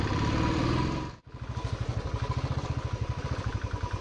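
Motorcycle engine running under way on a rough road, its pitch rising a little in the first second. The sound cuts out abruptly about one and a half seconds in, then returns as a steady, fast pulsing engine beat.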